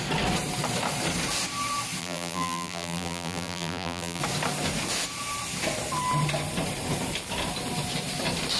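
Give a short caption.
Automatic cable foil-stripping and wire-twisting machine running.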